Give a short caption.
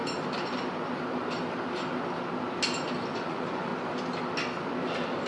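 Light metallic clicks and clinks as steel M1 Garand rifle parts are handled and fitted together by hand, over a steady room hum.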